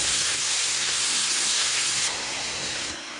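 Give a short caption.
Diced onion and raw chicken pieces sizzling in hot oil in a nonstick frying pan, stirred now and then with a silicone spatula.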